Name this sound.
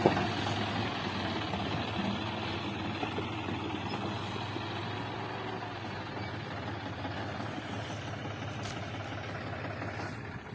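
tractor engine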